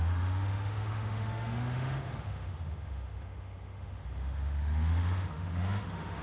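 Off-road Jeep's engine revving hard twice, each rev rising in pitch for a second or two, as the Jeep works to push through deep snow.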